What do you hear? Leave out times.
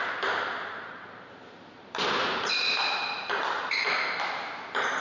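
Table tennis ball in play.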